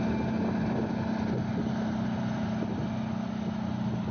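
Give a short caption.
John Deere 3140 tractor's six-cylinder diesel engine running steadily under load while pulling a three-furrow plough through the soil.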